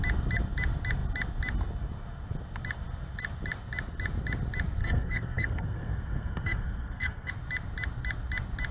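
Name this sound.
remote control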